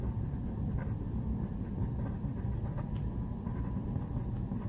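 Pen writing on paper: a quick run of short scratchy strokes as a word is printed out by hand.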